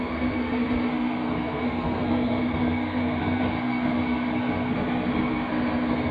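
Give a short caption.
Steady hum of a GE GEU-40 diesel-electric locomotive heard from inside its cab: one constant drone over an even mechanical rumble.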